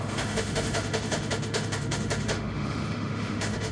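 A pet animal making faint, quick, rhythmic sounds, over a low steady hum.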